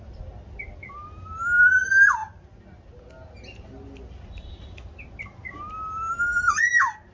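Black-naped oriole calling twice, about five seconds apart: each call is a couple of short notes, then a long rising whistle that snaps sharply downward at its end.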